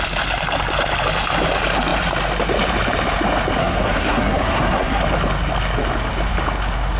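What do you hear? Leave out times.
Two Rhodesian ridgebacks running and splashing through shallow bog water, a continuous rough sloshing and spattering that slowly fades as they move away.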